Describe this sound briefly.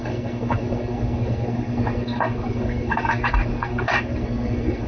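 Metal carburetor body and small parts clicking and knocking as they are handled and set down on a workbench.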